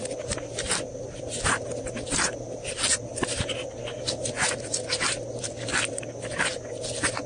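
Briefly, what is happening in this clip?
Soft glossy slime being squeezed, pressed into and pulled from the cells of a silicone ice cube tray by hand.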